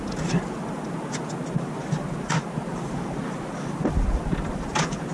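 Plastic clips snapping free as a white plastic frame strip is pried off the edge of an LED TV panel: four sharp clicks spread through a few seconds, with fainter ticks and scraping between them.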